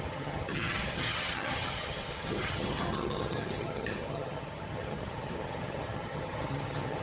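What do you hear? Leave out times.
Pneumatic PET bottle blowing machine cycling.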